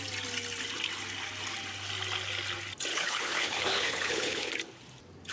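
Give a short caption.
Water poured in a heavy stream from a steel bowl into a large aluminium cooking pot, splashing onto the pot's bottom.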